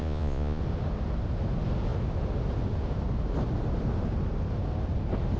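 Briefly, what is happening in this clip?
Steady wind rush on the microphone of a slowly moving car, with low road and tyre noise underneath.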